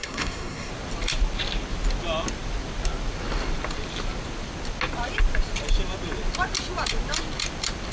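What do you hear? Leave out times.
Cartridges being pushed one at a time into a lever-action rifle's loading gate.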